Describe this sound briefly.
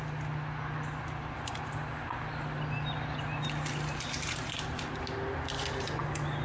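Small clicks and crinkles from cat treat packaging being handled and torn open, in scattered clusters over a steady low hum.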